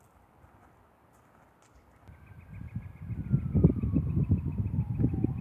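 Wind rumbling on the microphone, loud from about two and a half seconds in. Behind it a faint siren wails, its pitch falling slowly and then turning to rise at the end.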